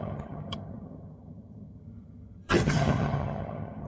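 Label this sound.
rifle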